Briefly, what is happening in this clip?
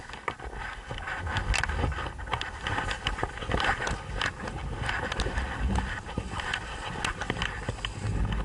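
Steady wind rushing over an action camera's microphone, with scattered sharp clicks and rattles.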